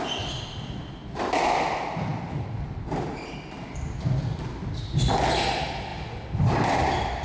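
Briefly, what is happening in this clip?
Squash rally: a series of sharp ball strikes off rackets and the court walls, ringing in the enclosed court.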